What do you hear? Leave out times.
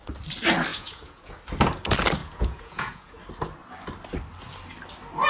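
Shiba Inu puppies playing and scuffling, with a string of short noisy snuffles and scrapes.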